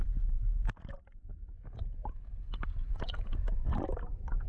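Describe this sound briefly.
Camera microphone plunged into the sea.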